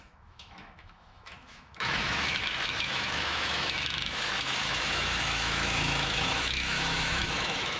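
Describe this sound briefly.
Corded reciprocating saw with its blade bound in a cut in a steel frame: light clicks and rattles as it is handled.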